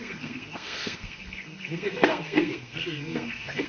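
Many young chicks peeping together in a steady chorus, with people's voices faintly mixed in.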